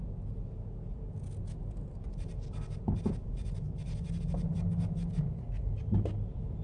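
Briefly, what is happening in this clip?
Washi tape being handled on a scrapbook page.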